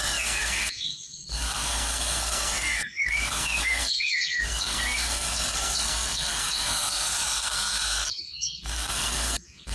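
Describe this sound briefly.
Small birds chirping and calling over a steady outdoor background hiss, broken into short stretches by a dozen or so abrupt cuts where the sound drops out.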